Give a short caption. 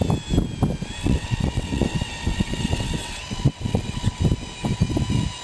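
Radio-controlled scale bulldozer crawling over gravel: a steady motor whine that changes pitch a few times as it speeds up and slows, over a continuous clatter of its tracks and crunching stones.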